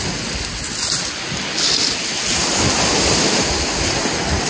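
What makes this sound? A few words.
waves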